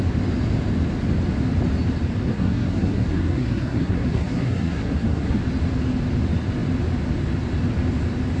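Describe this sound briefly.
Double-stack intermodal well cars of a long Union Pacific freight train rolling past, a steady loud noise of wheels on rail.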